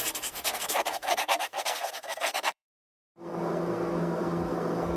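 A quick, irregular run of scratchy strokes like a pen writing, which stops dead about two and a half seconds in. After a short gap a turboprop airliner's cabin noise sets in: a steady engine drone with a low hum.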